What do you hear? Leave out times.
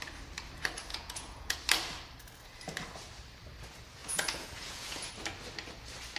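Scattered small clicks and knocks of parts and hand tools being handled while an accessory is fitted at a motorcycle's handlebar.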